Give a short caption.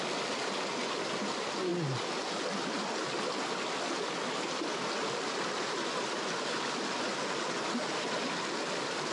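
Mountain stream water running steadily.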